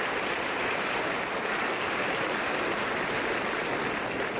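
Studio audience applauding steadily, welcoming a singer after her introduction.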